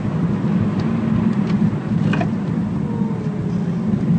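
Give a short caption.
Steady engine and tyre noise of a car driving on an open road, heard from inside the cabin.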